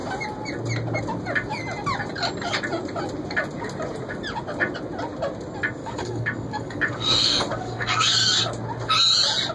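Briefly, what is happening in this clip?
Pair of Indian ringneck parakeets in a wire cage.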